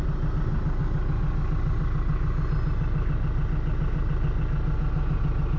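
TYM T474 tractor's diesel engine idling steadily shortly after a cold start, heard from inside the closed cab, with an even low pulsing.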